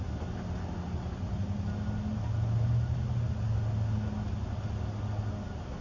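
A low engine hum, growing louder about two and a half seconds in and easing off again near the end.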